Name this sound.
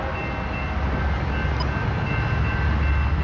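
train horn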